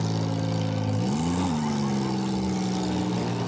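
Demolition derby car engines running hard, one revving up and back down about a second in.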